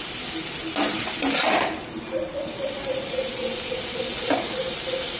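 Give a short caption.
Flat metal spatula scraping and knocking in a metal kadhai as the cooked, dried-out milk-and-sugar sweet mixture is gathered up, over a low sizzle from the hot pan.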